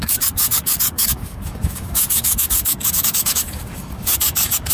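Aerosol can of acrylic spray paint hissing in rapid short spurts, in three runs with brief pauses between, as a second coat goes on.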